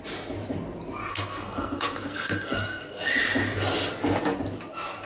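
Stainless steel plates and bowls clinking and knocking as they are handled: a string of light, irregular metallic clicks.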